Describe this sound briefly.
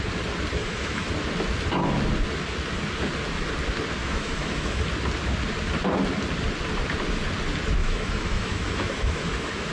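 Steady rain falling, an even hiss, with a few louder single drops landing close by.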